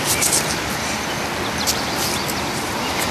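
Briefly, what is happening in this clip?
Steady rush of wind and distant highway traffic, with scattered small clicks and rustles over it.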